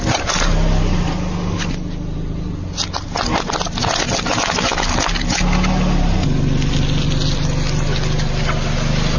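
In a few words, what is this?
car tyre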